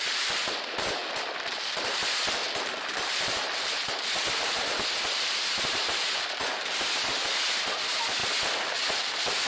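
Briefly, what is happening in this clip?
A fireworks barrage going off without a break: dense crackling with many sharp pops and bangs.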